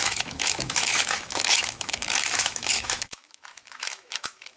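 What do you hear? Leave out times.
Rubik's cubes being twisted fast by hand: a rapid, irregular clatter of plastic layers clicking as they turn.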